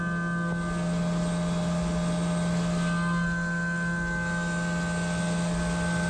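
Syil X7 CNC mill cutting metal under flood coolant: a steady spindle-and-cutter hum with a ringing cutting tone and higher overtones held evenly, over the hiss and splash of the coolant spray.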